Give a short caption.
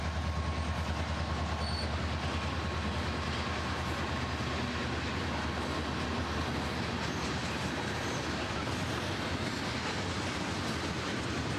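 Long freight train of tank cars rolling past close by, steel wheels clicking over rail joints with a thin high wheel squeal.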